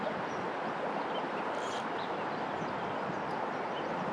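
Steady rush of a shallow, riffled river, with a few faint, brief bird chirps above it.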